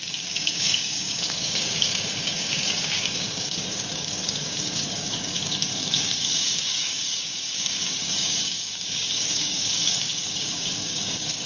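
Chopped tomato and green chillies sizzling in hot vegetable oil in a kadai while being stirred, a steady hiss.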